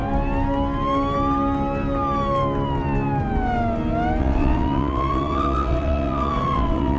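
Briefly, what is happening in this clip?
Emergency-vehicle siren in wail mode.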